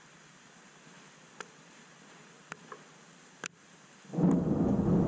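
Thunder: after a faint steady hiss broken by a few sharp ticks, a loud low rumble breaks out suddenly about four seconds in, just after a lightning flash, and keeps going.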